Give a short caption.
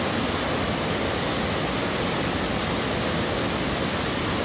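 Fast mountain river rapids rushing over boulders in small cascades: a loud, steady, dense rush of white water.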